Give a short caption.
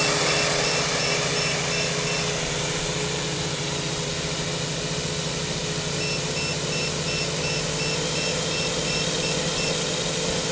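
Y6 tricopter's six motors and propellers running steadily on the ground without lifting off, a constant whirring hum.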